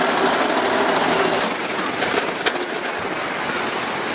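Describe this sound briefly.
City street traffic: a steady wash of bus and vehicle engine noise.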